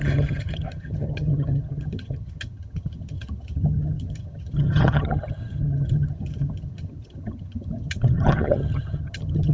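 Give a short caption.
A diver breathing through a regulator underwater.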